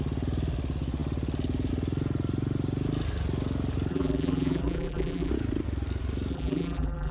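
Quad bike (ATV) engine running steadily, with a brief change in tone about four and a half seconds in.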